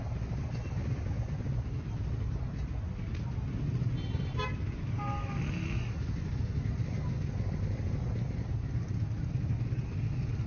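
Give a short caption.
Steady low rumble with horns.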